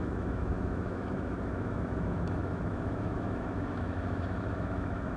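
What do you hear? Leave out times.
An engine running steadily, a low hum that holds one pitch.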